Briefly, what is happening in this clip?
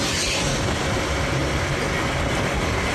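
Motorbike traffic heard from a moving motor scooter.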